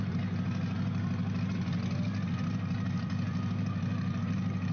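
Mega mud truck's engine running steadily, loud and deep, holding an even note throughout.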